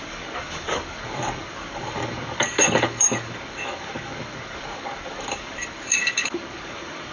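Metal clinks and light taps as the steel end cover and rotor shaft of a three-phase sewage pump motor are worked by hand in a bench vise: a few sharp, ringing clinks about two and a half seconds in and another short group about five and a half seconds in, with quieter handling noise between.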